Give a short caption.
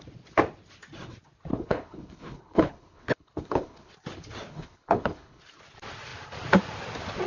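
Small wooden blocks clacking as they are set down and knocked together on a plywood tabletop: about a dozen irregular sharp knocks.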